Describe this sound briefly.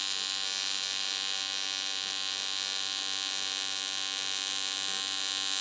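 AC TIG welding arc from an R-Tech TIG261 AC/DC inverter welder on a cast aluminium crankcase.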